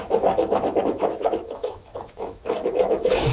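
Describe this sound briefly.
Mouthwash swished around a closed mouth: a faint, quick, irregular wet sloshing.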